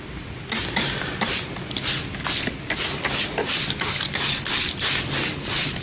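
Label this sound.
spray bottle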